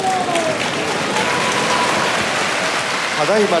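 Sumo arena crowd applauding the bout's winner, a steady patter of many hands clapping.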